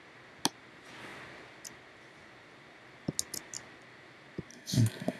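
Scattered computer clicks over near silence: a single click about half a second in, another near two seconds, a quick run of clicks a little past three seconds, then louder clicking and tapping near the end as typing starts.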